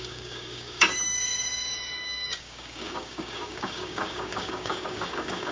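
Milling machine spindle running steadily, then shut off a little over half a second in, followed by a loud steady tone for about a second and a half that cuts off suddenly. After that come irregular light clicks and knocks of hands working the vise and machine.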